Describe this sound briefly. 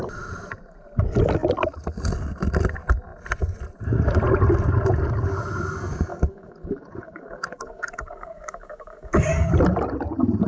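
Underwater recording of a pneumatic straight die grinder run off a scuba regulator's hose.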